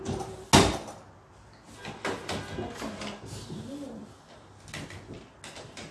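Clatter of a plastic toy kitchen set being handled: one sharp knock about a second in, then lighter clicks and knocks as toy dishes and play food are set on a tray.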